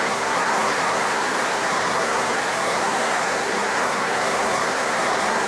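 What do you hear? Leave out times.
Steady rush of moving water in a koi holding tank, from water splashing or bubbling in from the tank's pump and aeration, with a faint low hum underneath.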